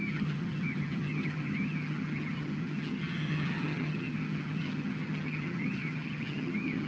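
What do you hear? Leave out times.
Small birds chirping in quick short calls over a steady low outdoor rumble.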